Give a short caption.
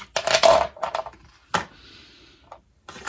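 Paperboard pen box rustling in the hands while plastic fineliner pens click and clatter down onto a tabletop in short bursts.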